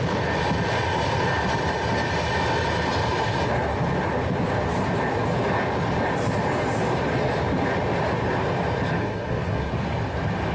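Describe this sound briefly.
Passenger express train running along the line, heard from on board: a steady loud rumble of the coaches with wheels clicking over the rail joints.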